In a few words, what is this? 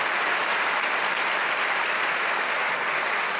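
applause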